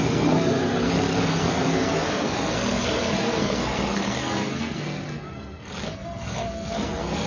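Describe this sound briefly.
Engines of several demolition-derby pickup trucks revving and running as they push and ram one another, the pitch rising and falling with the throttle.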